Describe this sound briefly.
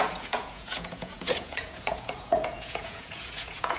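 Metal spoon stirring passion fruit pulp and water in a plastic bowl, clicking and tapping irregularly against the bowl.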